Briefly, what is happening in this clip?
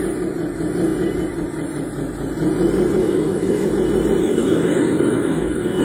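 Motor of a radio-controlled hydraulic wheel loader running steadily as it works soil.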